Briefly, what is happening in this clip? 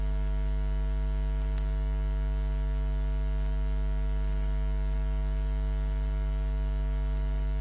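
Steady low electrical mains hum with a stack of higher overtones, unchanging in pitch and level.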